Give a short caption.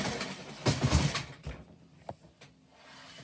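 Irregular knocks, bumps and rustling from someone moving close to the phone.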